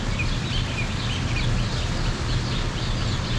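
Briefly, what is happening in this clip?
Many small birds chirping: a dense, continuous run of short, high chirps that slide down in pitch, over a steady low background rumble.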